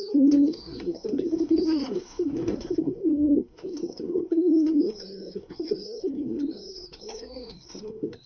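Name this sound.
pigeon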